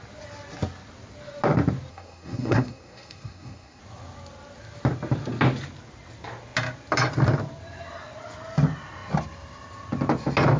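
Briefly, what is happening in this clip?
A steel carpenter's square and a pine board knocking on a workbench as they are set down and shifted, many times and irregularly.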